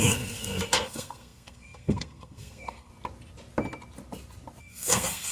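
Scattered light clicks and knocks of parts being handled and fitted by hand, with a brief muffled knock at the start and a short rustle near the end.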